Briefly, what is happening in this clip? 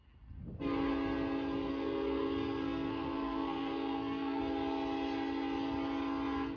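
Nathan K5LLA five-chime air horn on a Union Pacific SD70AH locomotive sounding the grade-crossing signal.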